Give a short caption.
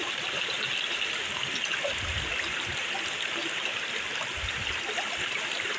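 Shallow stream running over rock: a steady trickling rush of water, with a few light clicks and taps scattered through it.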